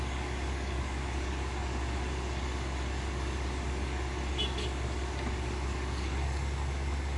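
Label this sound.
truck engine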